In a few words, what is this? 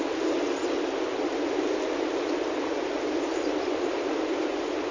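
ambience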